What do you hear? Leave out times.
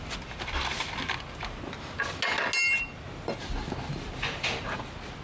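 Metal farrier's tools clinking and scraping while a hoof is worked on: scattered sharp clinks.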